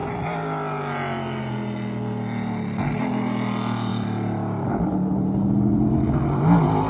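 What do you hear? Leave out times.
V8 race car with a sequential gearbox accelerating hard, its engine note climbing and dropping sharply at each quick upshift.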